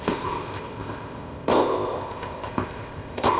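Tennis ball struck by rackets, a serve and then rally shots: three sharp pops about one and a half seconds apart, each ringing on in the indoor court hall, with fainter taps between them.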